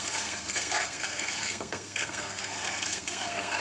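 A metal ladle stirring and scraping the bottom of a metal kadai of thick, bubbling tamarind chutney, a rough continuous scrape with a few sharper scrapes about one and two seconds in. The chutney has cooked down and thickened and is near its finished consistency.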